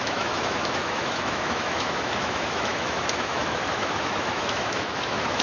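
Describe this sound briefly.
Heavy rain falling steadily: a dense, even hiss sprinkled with sharp ticks of individual drops.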